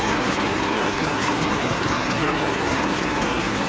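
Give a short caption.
Aluminium profile extrusion press running, its hydraulic power unit giving a steady hiss with a constant low hum underneath.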